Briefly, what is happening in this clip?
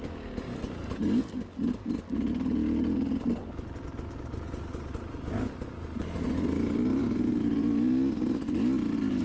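Enduro dirt-bike engines revving hard and unevenly under load on a steep climb, the pitch rising and falling as the throttle is worked.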